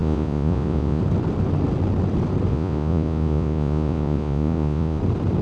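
Touring motorcycle riding along at road speed: a steady low rumble of engine and wind rush on the bike-mounted microphone.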